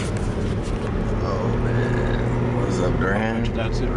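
Inside a moving car: a steady low rumble of engine and road noise, with a few indistinct voices breaking in briefly past the middle.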